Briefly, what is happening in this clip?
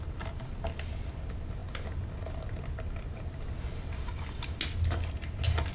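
Close-miked gift wrapping: wrapping paper rustling and crinkling under the hands.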